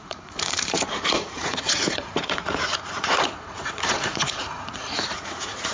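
Clear plastic bag and cardboard packaging being handled: irregular crinkling and rustling with sharp taps, the loudest about a second in.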